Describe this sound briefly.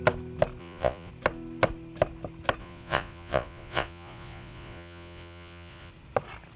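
Cleaver chopping a carrot into slices on a wooden chopping block.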